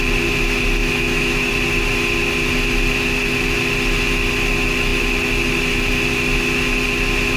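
Steady in-cockpit drone of ZeroAvia's hydrogen-electric Piper demonstrator cruising on fuel-cell power alone: an electric-driven propeller and powertrain giving a constant low hum under a high whine and hiss, unchanging throughout.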